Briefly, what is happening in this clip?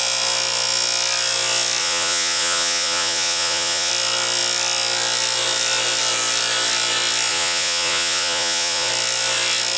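Bench grinder wheel running steadily while a high-speed-steel lathe threading tool bit is ground against it: an even, continuous grinding sound over the machine's steady hum.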